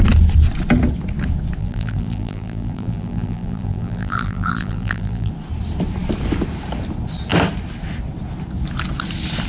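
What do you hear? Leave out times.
Handling noise as a yellow perch is unhooked aboard a kayak.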